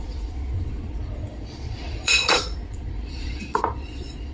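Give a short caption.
Metal mesh sieve and ceramic tableware clinking during flour sifting. There are a few sharp clinks.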